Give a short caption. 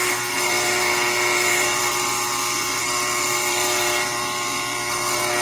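Corded Wahl electric hair clippers running with a steady buzz while they cut off long sideburn hair.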